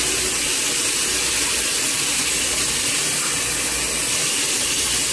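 Cold water being poured steadily into the nonstick inner pot of a Black+Decker rice cooker over uncooked rice, measuring the water for cooking.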